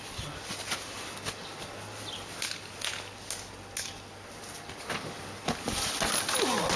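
Sharp scattered knocks of bodies and feet on the makeshift ring, then a heavier impact and clatter as a wrestler is slammed down onto a mattress-covered table near the end.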